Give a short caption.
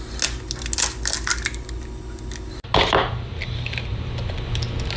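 Eggs tapped and cracked open against a bowl.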